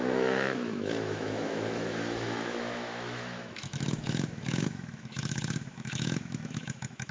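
Small scooter engine revving with its pitch rising and falling, then running rough and choppy about three and a half seconds in, settling into a fast, even idle near the end.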